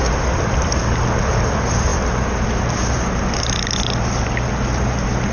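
Steady low rumble and even rush of flowing creek water, with a brief high chirping sound about three and a half seconds in.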